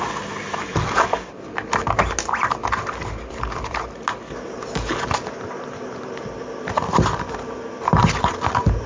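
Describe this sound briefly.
Leather and hand tools being handled at a workbench.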